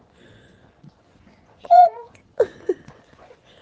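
A baby's short, high-pitched coo about halfway through, then two hollow mouth pops made by pulling a finger out of a cheek, about a third of a second apart.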